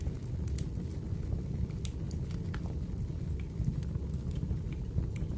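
Firewood burning and crackling: a steady low rush with irregular sharp pops and snaps scattered through it.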